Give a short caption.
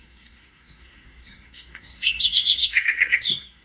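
A songbird singing.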